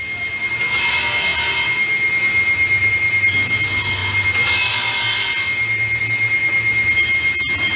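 Pass-through double-end trimming saw for pallet boards running, its circular saws whining steadily over a motor hum. A louder rasp rises about a second in and again around the middle as boards are cut to length at both ends.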